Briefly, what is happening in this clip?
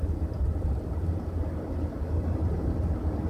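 Inside a moving car's cabin: a steady low rumble of road and engine noise while driving.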